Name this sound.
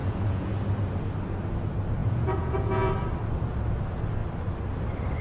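rumble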